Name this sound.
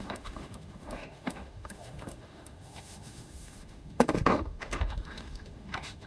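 dishes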